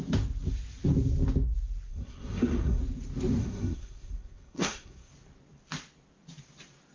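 A cardboard box being cut open with a folding knife and its flaps pulled back: loud rustling and heavy thumps of handling for a few seconds, then two sharp clicks and softer plastic and cardboard rustling.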